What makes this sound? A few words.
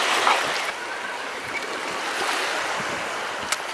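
waves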